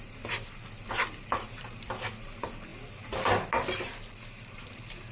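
A spatula stirring and scraping thick frying masala in a non-stick kadai, with repeated scrapes about every half second and a louder knock against the pan about three seconds in, followed closely by a second.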